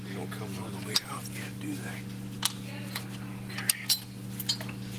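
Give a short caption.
Scattered light metal clinks and taps as the rear axle retainer plate and its bolts are worked into place by hand. A steady low hum runs underneath throughout.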